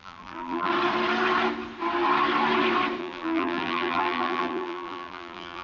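Chime whistle of an approaching Norfolk & Western steam locomotive, a steady low chord that swells loud three times, with a breathy hiss on each swell, then fades.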